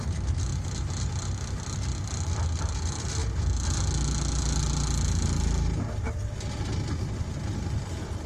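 Miniature railway train running along 12-inch gauge track, heard from the locomotive: a steady low rumble that eases a little about six seconds in.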